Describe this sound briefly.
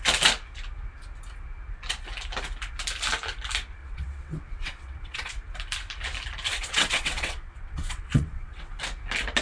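Foil and plastic trading-card pack wrapping crinkling and tearing as it is opened by hand, in irregular rustling bursts.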